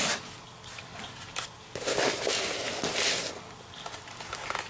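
Handling noise of a jump starter's air-compressor hose: soft rustling with a few sharp clicks, loudest about two to three seconds in.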